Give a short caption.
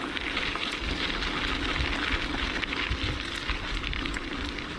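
Bicycle tyres rolling along a dirt forest track strewn with dry leaves: a steady crackling hiss full of small clicks, over a low rumble.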